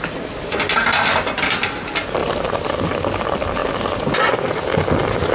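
A short clatter of metal dishes about half a second in, then a pot of dovğa with meatballs bubbling at a steady boil.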